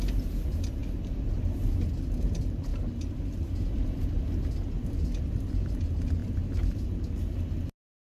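Car driving slowly along a gravel track, heard from inside the cabin: a steady low rumble of engine and tyres, with scattered small clicks of stones under the tyres. It cuts off abruptly near the end.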